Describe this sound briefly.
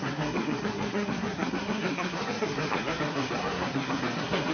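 HO scale model trains running on the layout's track close to the microphone: a steady, fast rattle of wheels and motors that does not let up.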